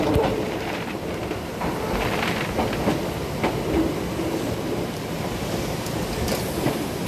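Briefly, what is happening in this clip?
Keisei 3500 series commuter train running, heard from inside the car: a steady rumble with the wheels clicking over rail joints now and then.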